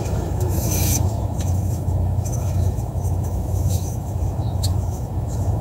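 Hands handling a new crankshaft front oil seal, giving soft rubbing and scratching with a few brief scrapes, the loudest about half a second in. A steady low hum runs underneath.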